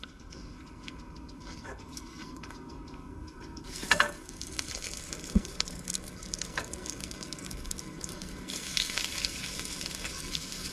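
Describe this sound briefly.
Breaded chicken escalopes sizzling in hot oil in a small frying pan.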